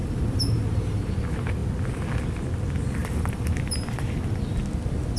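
A small bird chirping: three short, high chirps, the first the loudest, spaced a second and a half to three seconds apart, over a steady low background rumble. Faint clicks and rustles in the middle.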